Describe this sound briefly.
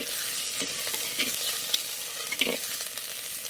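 Spices and river crab pieces sizzling as they fry in oil in a clay pot, with a steel spoon stirring and scraping against the pot.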